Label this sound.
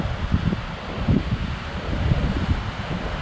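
wind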